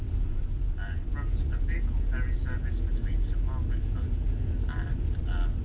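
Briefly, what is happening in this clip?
Steady low road rumble inside a moving vehicle, with indistinct voices coming and going over it.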